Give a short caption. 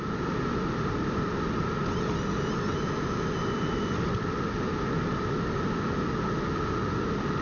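Wood-Mizer LT35 band sawmill running, its band blade cutting slowly through hard, dry chestnut oak with a steady whine over the engine.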